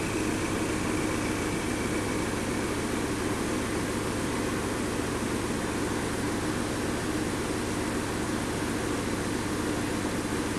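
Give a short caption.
Cold start of a 2017 Porsche 718 Cayman's turbocharged flat-four engine.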